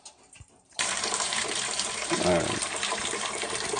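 Water streaming from a hole drilled in a boiler expansion tank and splashing into a partly filled plastic bucket. The stream starts suddenly about a second in and runs steadily, the tank still draining.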